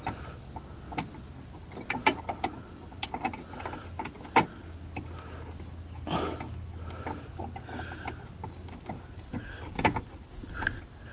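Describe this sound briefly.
Irregular small plastic clicks and knocks from a hand working blind inside a 2011 Chevy Traverse headlight housing, fumbling to twist a new LED bulb into its socket.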